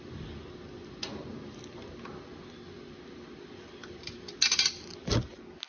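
Pliers clicking and clattering against the metal head and brass fitting of a heating oil filter, with a quick rattle of metal clicks about four seconds in and a sharp knock just after, over a steady low hum.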